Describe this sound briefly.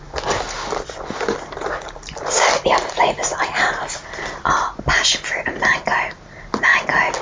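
A woman whispering close into a microphone, with small sharp clicks between phrases.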